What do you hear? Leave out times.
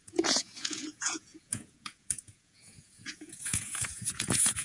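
Irregular crunching and crackling close to a microphone.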